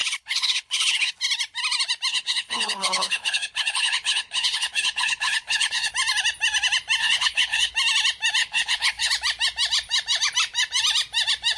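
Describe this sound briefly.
Young northern flicker calling nonstop from inside a woodpile.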